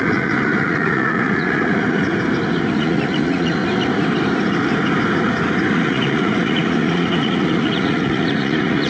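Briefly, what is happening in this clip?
Airbus A321 jet engines running at low power as the airliner rolls along the runway.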